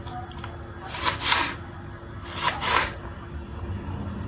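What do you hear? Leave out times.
Kitchen knife cutting raw carrot on a wooden cutting board.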